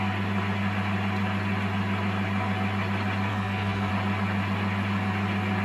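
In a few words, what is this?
lathe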